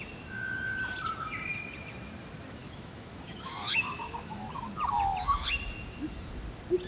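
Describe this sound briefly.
Australian bush birdsong.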